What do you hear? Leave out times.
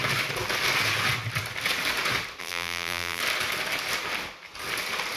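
Sheets of white packing paper being crumpled and pressed by hand into a cardboard carton: continuous crinkling and rustling, full of small crackles.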